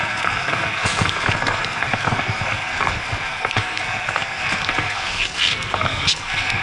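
Bikejoring bike rolling fast over a dirt forest trail: steady tyre and riding noise with frequent small clicks and rattles from bumps, and a brief louder jolt about five and a half seconds in.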